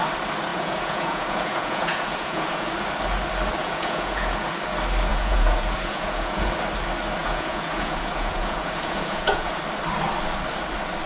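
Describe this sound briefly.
Tap water running steadily, with a few small clicks and knocks of things being handled.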